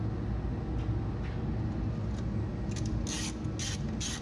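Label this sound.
ratchet wrench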